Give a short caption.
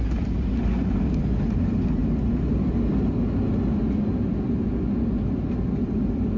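Boeing 737-700 cabin noise of the CFM56-7B jet engines and rolling airframe as the airliner runs along the runway after landing.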